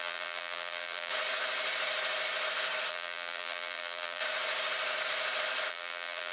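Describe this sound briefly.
Milling machine running a roughing shell mill through a steel bar under power feed.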